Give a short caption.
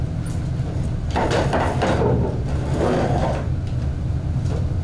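Knocks, bumps and scrapes of wooden furniture and props being set on a stage during a blackout scene change.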